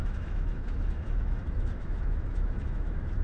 Estonia oil shale mine
The sounds of the surroundings and the wall of the biggest oil shale mine in Estonia
2 July 2010, 14:50